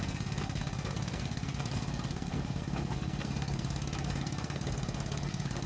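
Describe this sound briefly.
Small electric motor of a miniature model water pump running with a steady, rapid buzz.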